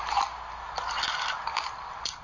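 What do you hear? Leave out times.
Close-up ASMR chewing of passion fruit coated in black sesame seeds: a dense run of crisp crunches and clicks as the seeds are bitten and crushed between the teeth.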